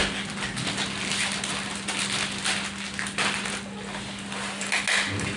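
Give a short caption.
Plastic snack packets crinkling and rustling as they are handled and laid out, with a few sharp clacks.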